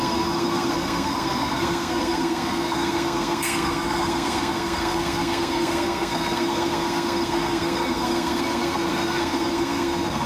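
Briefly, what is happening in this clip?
Overhead laboratory stirrer motor running at a steady speed while slurry is mixed into latex binder during the letdown stage of making latex paint. A few faint clicks sound over it.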